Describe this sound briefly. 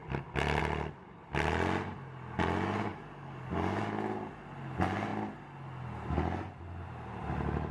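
Eight-wheeled off-road trial truck's engine revved in a string of short bursts.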